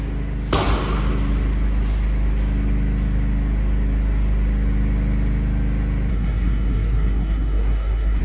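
A single sharp snap from a fast taekwondo form movement, about a second in, ringing briefly in the hall, over a steady low hum.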